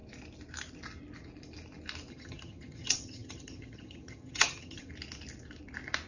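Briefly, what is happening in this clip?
A cat chewing a raw duck foot: irregular sharp clicks and crunches as its teeth work through the bone and cartilage, with a few louder cracks scattered through.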